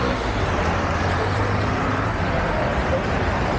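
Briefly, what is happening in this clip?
Steady city street traffic on a busy multi-lane avenue: car engines running and passing, over continuous road noise, with engine pitch drifting up and down as vehicles speed up and slow.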